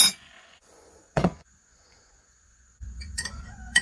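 Teaspoon clinking against a ceramic mug as it stirs a hot drink: a quick run of short ringing clinks from about three seconds in, over a low hum. Before that, a brief sharp clatter at the very start and a dull knock about one and a half seconds in.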